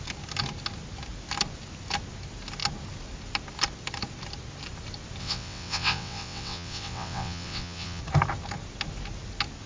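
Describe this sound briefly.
European hedgehogs chewing and crunching food: faint, irregular crunchy clicks, coming in clusters.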